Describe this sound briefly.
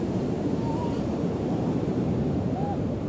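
Ocean surf breaking and washing up the beach in a steady, even rush.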